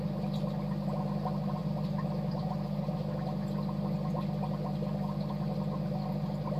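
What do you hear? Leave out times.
Aquarium water bubbling and gurgling steadily over a constant low hum.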